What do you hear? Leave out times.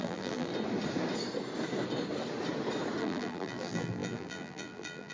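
Freight cars of a train rolling past, their wheels running steadily over the rails. A crossing's mechanical bell rings rapidly over the noise.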